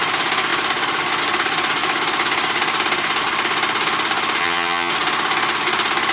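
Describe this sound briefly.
An older serger (overlock machine) stitching a knit seam, a fast, even rattle.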